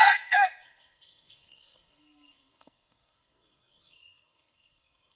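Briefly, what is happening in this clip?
A junglefowl rooster.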